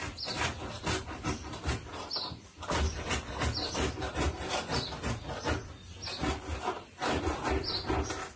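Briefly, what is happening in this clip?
Hand scraping and rubbing against the inside of a clay tandir oven.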